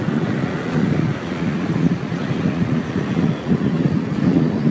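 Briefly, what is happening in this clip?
Strong wind gusting and buffeting the microphone: a dense rushing noise that swells and dips unevenly.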